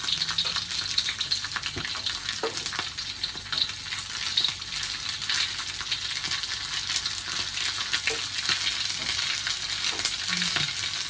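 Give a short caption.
Dried anchovies (ikan bilis) frying in hot oil in a wok, a steady sizzle full of fine crackles as they crisp. A spatula stirs them in the wok at times.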